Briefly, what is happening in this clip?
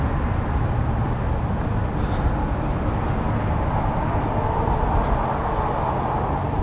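Steady rumble of road traffic from the lanes of cars queued alongside a border-crossing footbridge.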